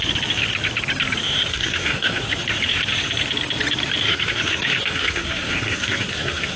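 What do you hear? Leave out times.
A continuous chorus of insects such as crickets, made of many fast chirps blending into a steady high-pitched trill that swells and eases slightly.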